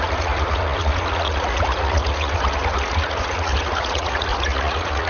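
Stream water running steadily, with a constant low rumble beneath the splashing.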